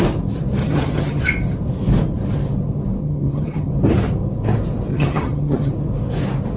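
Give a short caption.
Pillows and bedding being handled and set down, giving a few soft thumps and knocks.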